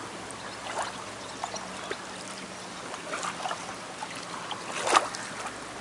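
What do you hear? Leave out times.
Small splashes and sloshing of hands moving in shallow sea water, a few brief irregular splashes over a steady low wash of water.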